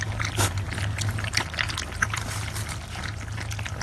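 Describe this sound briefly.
A litter of young Labrador Retriever puppies lapping and smacking at soft weaning food in a shared dish: a steady stream of quick wet clicks and slurps, over a low steady hum.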